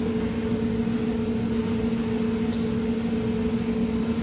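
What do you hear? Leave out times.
A steady low hum.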